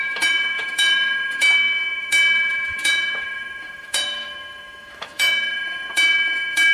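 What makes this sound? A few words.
crossing bell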